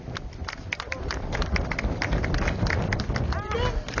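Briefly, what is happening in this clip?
Strong wind buffeting the microphone in gusts of 70–80 km/h, with a run of irregular sharp clicks and taps and a voice in the background.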